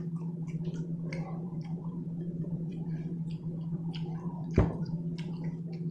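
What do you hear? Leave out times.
Crisp mouth sounds of crunchy raw green mango being chewed, scattered clicks over a steady low hum.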